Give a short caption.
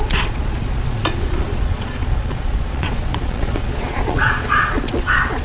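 A 22-day-old puppy whimpering in short, faint squeaky cries that bend up and down in pitch.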